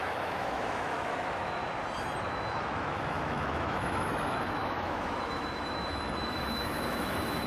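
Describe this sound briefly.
Steady noise of street traffic: trams and cars rolling past close by, with a faint high steady whine over it.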